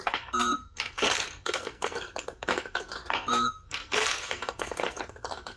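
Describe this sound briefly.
Taiyo Challenge Ball pachinko-style machine in play: balls rattle and clatter through it in dense, irregular runs of clicks and knocks.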